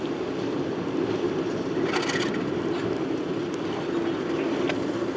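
Alco RS11 diesel locomotive's V12 engine running steadily as it moves slowly with a cut of tank cars, with a short burst of hiss about one and a half seconds in.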